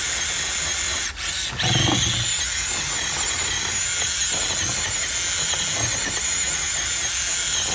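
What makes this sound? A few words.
RC crawler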